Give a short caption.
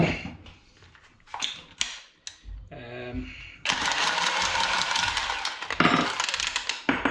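Copper pipe being cut with a handheld pipe cutter turned around it.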